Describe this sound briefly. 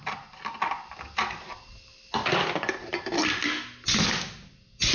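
Homemade wall-mounted pneumatic can crusher being cycled over and over with its momentary air valve.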